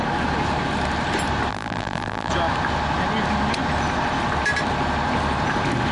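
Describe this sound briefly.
Soundtrack of an insurgent mortar team's own handheld video played back through speakers.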